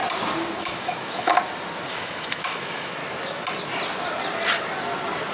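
Hand screwdriver driving a screw into a wooden box: sharp, irregular clicks and knocks of the blade in the screw head and against the wood, the loudest about one and a half seconds in.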